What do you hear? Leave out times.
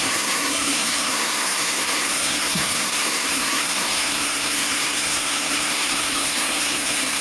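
Log band saw running and cutting through a teak log, giving a loud, steady hissing, whirring noise.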